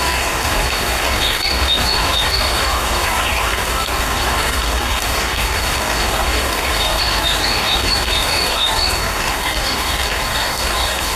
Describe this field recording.
Rivulet in the forest of Baden-Baden, tractor passing by